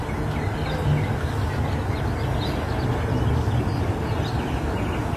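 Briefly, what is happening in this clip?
Outdoor ambience: a steady low background rumble with faint, scattered bird chirps.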